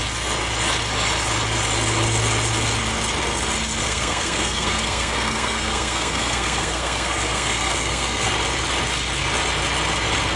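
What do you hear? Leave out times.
Stick (arc) welder burning an electrode on steel frame tubing.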